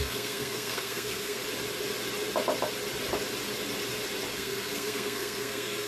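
Sliced onions sizzling gently in an Instant Pot's stainless inner pot, a steady soft hiss with a low hum underneath. A quick run of three light clicks comes about two seconds in, and one more shortly after.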